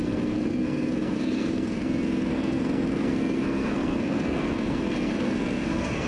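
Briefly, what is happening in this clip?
Enduro motorcycle being ridden.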